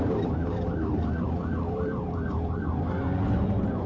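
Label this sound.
police siren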